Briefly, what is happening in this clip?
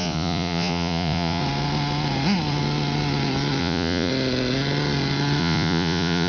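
Small nitro engine of a VRX-2 RC buggy running, with a few short revs up and down on light throttle.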